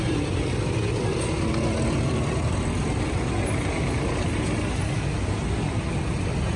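Steady road traffic noise: car and motorbike engines running and passing, a continuous low rumble.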